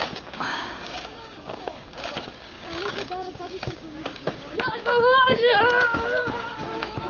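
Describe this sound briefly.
Children's voices outdoors.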